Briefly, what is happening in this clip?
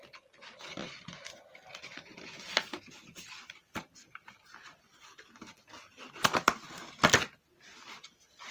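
Crinkling and rustling of a doll's cardboard-and-plastic box packaging as hands work the doll loose from its tray.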